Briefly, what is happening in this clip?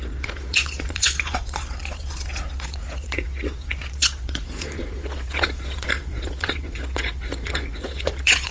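Close-miked chewing of creamy alfredo pasta: wet mouth clicks and smacks, with a low hum underneath.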